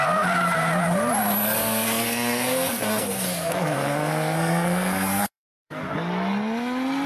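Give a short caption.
Drift cars sliding through a corner, engines revving up and down while the tyres squeal and screech.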